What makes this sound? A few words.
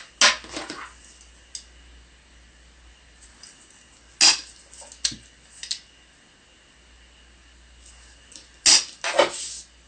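hole punch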